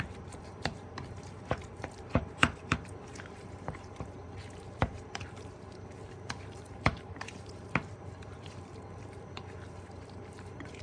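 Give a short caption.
Plastic spoon stirring raw ground chicken and egg in a bowl.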